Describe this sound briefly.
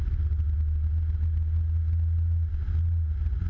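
Steady low rumble of a Land Rover Defender 110 driving through deep flood water while towing.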